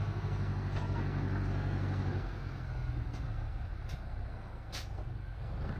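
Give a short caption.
Fortschritt ZT tractor's four-cylinder diesel engine running under load while pushing snow with a front blade.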